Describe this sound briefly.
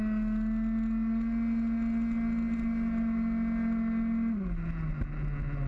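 Tuned two-stroke racing scooter engine running flat out, heard from on board. It holds a steady high pitch on the straights, drops in pitch several times as the throttle comes off for corners, and climbs back up each time.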